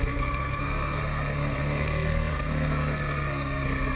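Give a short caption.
Motorcycle engine running at road speed, its pitch rising and falling with the throttle through the bends.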